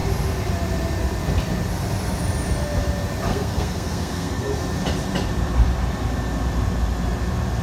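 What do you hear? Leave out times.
Shibayama Railway 3500-series electric train running, heard from inside the car.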